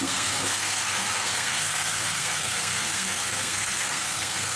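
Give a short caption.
Chopped mustard greens sizzling in a hot frying pan as they are stirred with a wooden spatula, a steady hiss that eases slightly.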